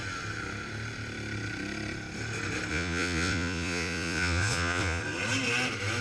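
Dirt bike engines idling and revving, their pitch rising and falling, louder in the second half.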